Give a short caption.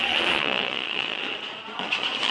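Plastic ball-pit balls clattering and rustling as people move through them, a dense noisy clatter.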